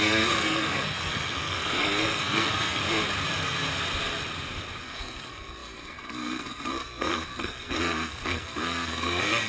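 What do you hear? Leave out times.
Honda motocross bike's engine heard from onboard while riding a dirt track, its pitch rising and falling again and again as it revs up through the gears and backs off.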